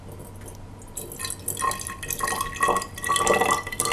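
Vinegar poured from a plastic jug into a narrow-necked glass bottle, starting about a second in: faint splashing with a thin tone that slowly rises in pitch as the bottle fills.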